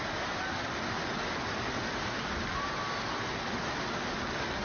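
Floodwater rushing in a steady, loud roar.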